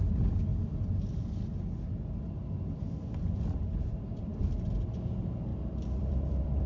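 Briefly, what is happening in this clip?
Car road and engine noise heard from inside the cabin while driving in city traffic.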